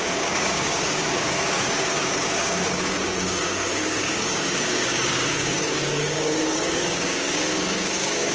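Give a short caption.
Mercedes-Benz C-Class estate's engine running under load on a chassis dyno, its pitch climbing slowly through a long pull.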